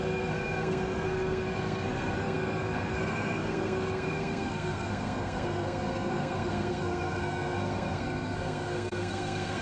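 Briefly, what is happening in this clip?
John Deere 9520RX tracked tractor's diesel engine running steadily while pulling a grain cart.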